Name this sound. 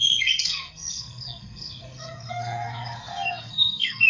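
songbird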